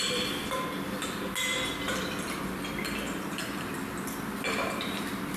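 Beer being poured from bottles into drinking glasses, with a soft trickle of liquid. A few sharp glass clinks come at the start, about one and a half seconds in and again near the end.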